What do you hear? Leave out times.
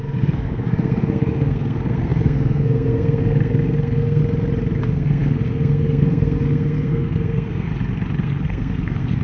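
Motorcycle engine running at a steady, even speed, with no revving.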